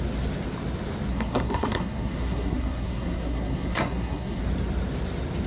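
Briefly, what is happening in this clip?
Cartridge fuses being pulled from and snapped into a control panel's fuse holders.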